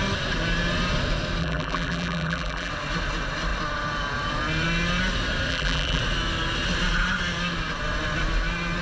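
Racing kart engine heard from on board, at speed, its revs rising and falling again and again as it is driven round the track.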